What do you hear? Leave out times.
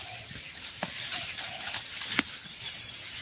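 A goat grazing and stepping in dry leaves and brush: scattered small snaps and rustles, with a few faint high bird chirps over a quiet outdoor background.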